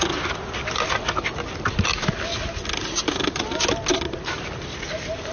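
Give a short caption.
A knife scraping and cutting into a roasted, charred cow's hoof on a stone slab, prising the hoof casing off: an irregular run of sharp scrapes and clicks.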